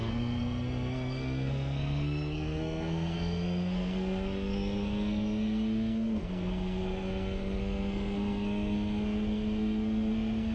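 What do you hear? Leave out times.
VW Fun Cup race car's engine heard from inside the cabin at full throttle.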